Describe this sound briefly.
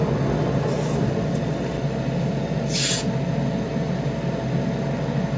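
Short hisses of paint spray, about eighteen brief bursts at uneven intervals, coating a small diecast toy part, over a steady low hum.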